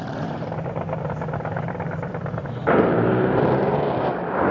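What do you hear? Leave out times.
Supercharged drag boat engine running at full throttle, loud and steady.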